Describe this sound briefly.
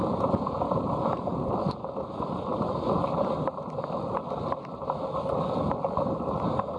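Steady, muffled rush of wind on the microphone and riding noise from a cyclocross bike in motion over rough ground.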